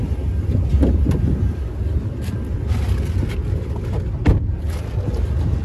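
Freight train of hooded steel coil cars rolling past at a grade crossing: a steady low rumble, with a few sharp clicks and knocks, the loudest about four and a half seconds in.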